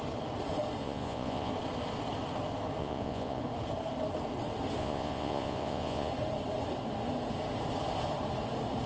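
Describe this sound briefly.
Steady, loud engine roar that runs unbroken, with no clear rise or fall in pitch.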